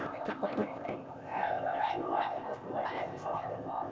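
Several voices calling and shouting across a football pitch, coming in about one and a half seconds in. A burst of clapping dies away at the start.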